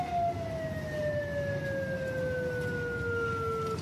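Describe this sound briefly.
Fire tanker's siren winding down.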